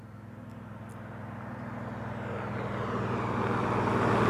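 A motor vehicle approaching along the mountain road, its engine hum and tyre noise growing steadily louder and nearly upon the listener near the end.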